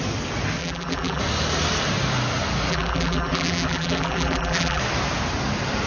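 Road traffic: a steady rumble of passing motor vehicles.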